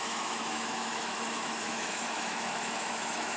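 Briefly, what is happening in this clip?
Kubota B7500 HST tractor's 21-horsepower three-cylinder diesel running steadily, driving a 72-inch Bush Hog finishing mower whose spinning blades are cutting grass.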